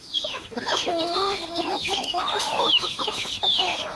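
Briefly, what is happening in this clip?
A flock of chickens calling continuously as they feed. A steady stream of quick, high, falling chirps runs over lower clucking.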